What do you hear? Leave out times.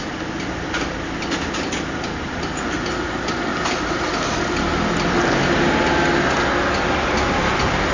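Road traffic at a railway level crossing: waiting car engines running.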